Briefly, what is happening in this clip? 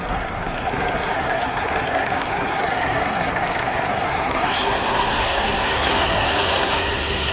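A steady low rumbling noise, like heavy traffic.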